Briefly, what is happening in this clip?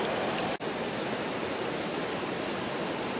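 Hot oil sizzling steadily in a pan as egg-battered fish pieces deep-fry.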